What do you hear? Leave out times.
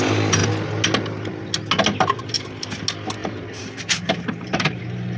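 Irregular metallic clicks and clinks of hand tools and bolts as a geared oil pump assembly is fitted to the underside of a tractor engine block, over a steady low hum.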